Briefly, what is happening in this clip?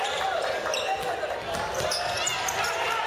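Sounds of a basketball game in a gymnasium: the ball bouncing on the hardwood floor, short sneaker squeaks and players' voices calling out, echoing in the hall.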